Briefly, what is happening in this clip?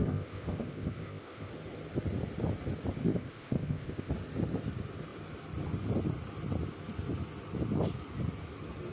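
Indistinct voices talking in irregular bursts over a steady mechanical hum.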